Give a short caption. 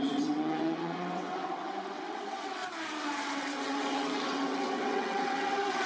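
Moto2 race motorcycles' Triumph 765 cc three-cylinder engines running hard as the bikes lap the circuit.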